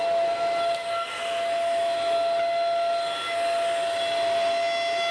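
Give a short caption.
A 700 W corded handheld stick vacuum cleaner (Alfawise SV-829) running at full power, its motor a steady high whine, as the floor brush sucks polystyrene dots off a carpet.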